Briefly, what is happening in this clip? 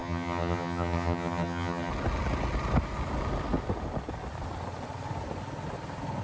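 Motorcycle engine running while riding.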